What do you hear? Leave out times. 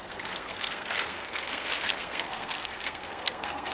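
A steady hiss from a pot of hot wort on a gas burner.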